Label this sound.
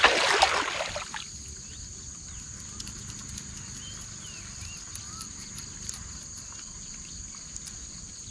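insects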